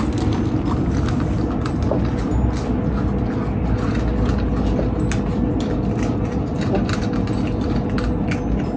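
Several cats eating dry cat food from bowls: steady crunching and chewing, dotted with many small sharp clicks.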